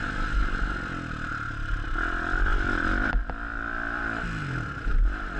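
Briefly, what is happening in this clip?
KTM 250 SX-F single-cylinder four-stroke motocross engine revving hard, its pitch rising and falling with the throttle through the gears.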